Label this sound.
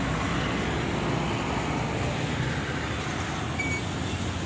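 tractor engine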